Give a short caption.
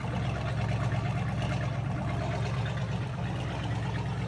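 Inboard V8 of a 1971 Correct Craft Barracuda idling steadily out of the water, cooled by a garden hose, its exhaust leaving through the transom outlets with cooling water splashing out.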